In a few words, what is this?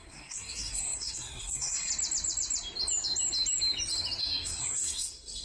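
birds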